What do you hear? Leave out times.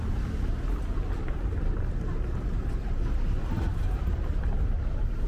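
Street ambience.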